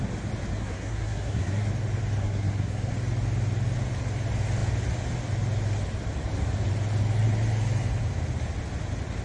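Small sea waves washing over shoreline rocks, under a steady low engine-like hum that grows louder from about one and a half seconds in and eases off near the end.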